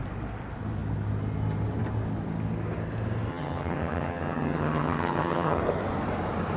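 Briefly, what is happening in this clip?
Street traffic.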